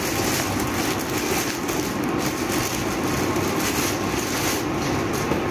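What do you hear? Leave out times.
Plastic packaging crinkling and crackling as parcels are handled and torn open, a dense run of small crackles and snaps.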